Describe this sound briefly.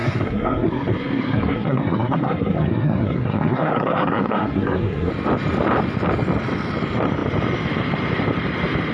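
Motorcycle running steadily at cruising speed on the road, with wind rushing over the microphone.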